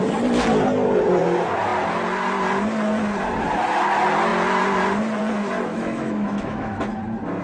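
Rally car drifting, its engine revs rising and falling several times over a steady hiss of skidding, squealing tyres.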